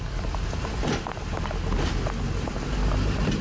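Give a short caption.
Class 121 first-generation diesel railcar running into the platform, its low engine and running rumble growing louder as it comes close, with scattered sharp clicks and knocks. Wind buffets the microphone.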